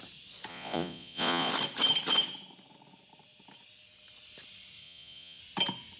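Socket wrench with a 1 1/8 inch socket tightening the nut on a mower deck spindle pulley. A sharp metal click comes about half a second in, then several short rasping bursts as the wrench is worked, and one more near the end.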